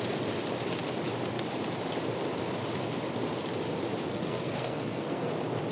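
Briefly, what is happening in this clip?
Wind blowing through a palm tree's fronds: a steady rustling hiss with a few faint ticks.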